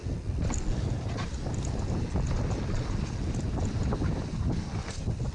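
Wind buffeting the microphone over a steady rumble of tyres, with many irregular rattling knocks from an Orbea Rallon enduro mountain bike riding a rough trail.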